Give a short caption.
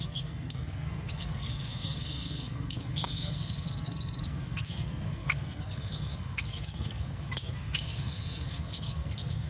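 Baby long-tailed macaque crying: a string of short, high-pitched squeals that rise and fall, repeated again and again over a steady low hum. It is a baby's distress cry for milk that its mother has none of.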